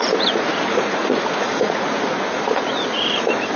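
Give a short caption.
Small waves lapping against a paddleboard's hull.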